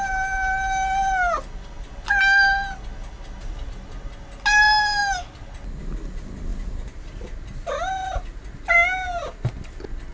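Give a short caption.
Domestic cats meowing: about twenty separate meows in a row, mostly short and arching in pitch.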